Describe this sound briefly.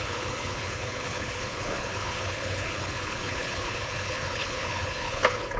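Water from a hose pouring steadily into a plastic bucket, filling a soapy car-wash bucket.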